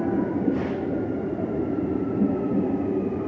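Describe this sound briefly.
Electric train approaching along the track, its rumble growing louder, with faint high whines sliding slowly down in pitch.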